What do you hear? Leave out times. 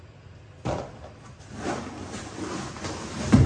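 A large cardboard bicycle box being opened and handled: three knocks and thumps of the box and its flaps, with rustling of packing between them.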